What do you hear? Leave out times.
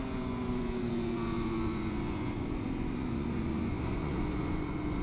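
Suzuki DR-Z400SM single-cylinder engine running on the road under a rush of riding wind.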